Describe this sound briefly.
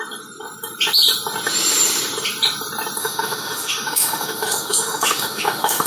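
Kitchen tap running a thin stream into a stainless steel sink while a cat laps at the stream, making a fast series of splashy ticks.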